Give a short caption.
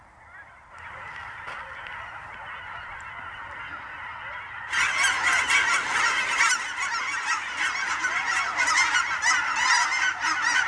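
A large flock of Canada geese honking in a dense, continuous chorus.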